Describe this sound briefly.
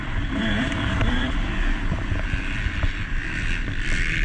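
Motocross dirt bike engine heard from an onboard GoPro, its pitch climbing and dropping again and again as the throttle is opened and closed, with heavy wind and track noise on the microphone.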